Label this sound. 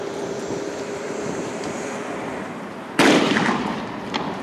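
explosions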